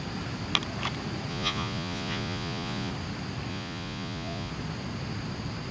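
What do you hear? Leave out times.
Steady, high-pitched drone of insects in forest undergrowth, with a few sharp clicks.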